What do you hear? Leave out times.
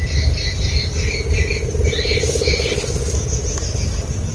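Outdoor ambience of insects chirping and birds calling in short, scattered patches over a low rumble.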